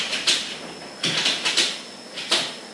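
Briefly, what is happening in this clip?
Flat-faced Persian cat breathing noisily through its nose.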